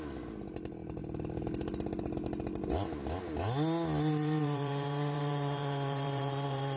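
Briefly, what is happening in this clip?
Clone chainsaw with a 36-inch bar and full-chisel chain cutting a green hardwood log.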